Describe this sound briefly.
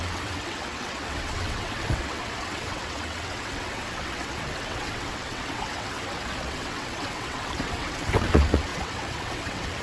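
Steady rushing wash like running water, with the low rumble of a 2021 Jeep Gladiator Willys crawling slowly over tree roots underneath. A few knocks and thumps come from the tyres and suspension dropping over the roots.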